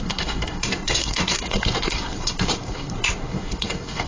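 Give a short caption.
Computer keyboard being typed on: irregular runs of quick keystrokes with short pauses between them.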